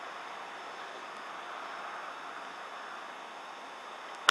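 Steady rushing background noise, then a single sharp, short crack of a PCP air rifle firing about four and a half seconds in.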